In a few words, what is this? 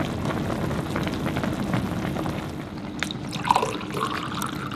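liquid pouring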